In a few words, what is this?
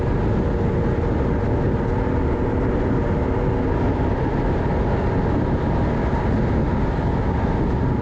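truck engine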